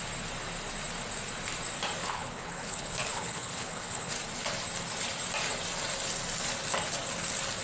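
Chicken, scrambled egg and vegetables frying in a non-stick kadai, a steady sizzle as they are stirred and tossed with a spatula, with a few light clicks of the spatula against the pan.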